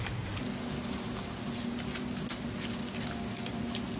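Paper die-cut pieces handled and set down on a tabletop: soft rustling with a few light taps and clicks, the sharpest about two seconds in, over a faint steady hum.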